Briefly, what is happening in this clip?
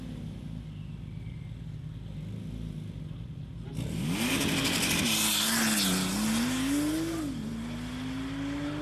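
High-powered cars launching hard from a standing start one after another, each engine note climbing and dropping back at every upshift as the car pulls away, the sound fading into the distance.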